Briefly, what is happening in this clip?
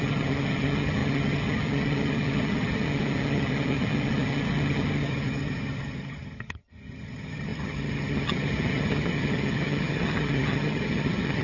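The engine and propeller of a single-engine high-wing light plane in cruise, heard from inside the cabin as a steady drone.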